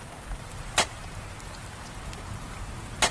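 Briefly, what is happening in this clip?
Six sharp, irregularly spaced strikes over a steady hiss, the last three loudest, as someone digs at the soil in undergrowth.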